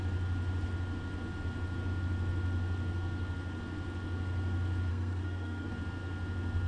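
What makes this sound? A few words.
hum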